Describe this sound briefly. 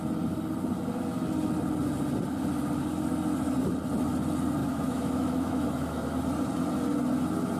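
Loaded Hino dump truck's diesel engine running under load as the truck drives slowly past on a gravel road.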